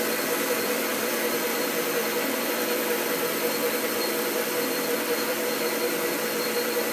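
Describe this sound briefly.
Metal lathe running steadily while turning a steel shaft between centres with a high-speed-steel finishing tool: a constant mechanical whine and hum from the machine.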